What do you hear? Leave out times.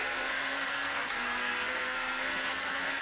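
Renault Clio S1600 rally car's 1.6-litre four-cylinder engine, heard from inside the cabin. It runs steadily on a stage.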